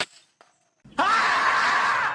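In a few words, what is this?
gunshot and scream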